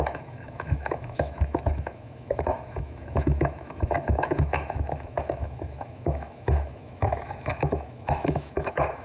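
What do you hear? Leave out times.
Fingers squishing and kneading sticky, foamy shaving-cream slime in a plastic tub: an irregular run of wet smacks and clicks as glitter is worked in.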